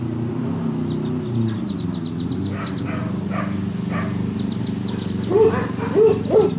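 Black-bellied whistling ducklings giving thin, high peeps over a steady low hum, with three louder short calls near the end.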